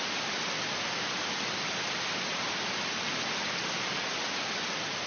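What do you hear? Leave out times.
Water cascading down the steps of an artificial waterfall.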